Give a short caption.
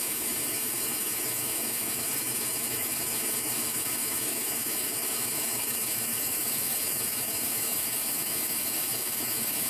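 Metal lathe running with a boring bar cutting inside the bore of the spinning workpiece.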